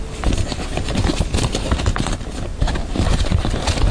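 Paper cards, tags and inserts being handled and shuffled by hand: an irregular run of crisp paper taps, clicks and rustles.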